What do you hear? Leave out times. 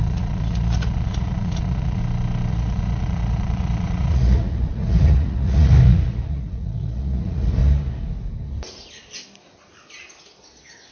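Engine of a 2003 Daihatsu Storia idling steadily, heard from inside the cabin, with scattered light clicks.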